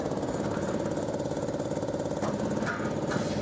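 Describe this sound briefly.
Steady machinery drone in a workshop, several hum tones layered together, with occasional short metal knocks and clicks as a steel pipe is handled in the laser cutter's rotary chuck.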